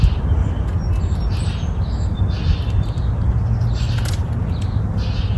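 European starlings giving harsh, rasping calls, short notes about twice a second with a few thin whistles mixed in, over a steady low rumble.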